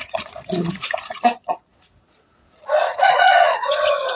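Water dripping and splashing in a plastic basin as a rooster's feet are washed by hand. Near the end a rooster crows once, for about a second and a half.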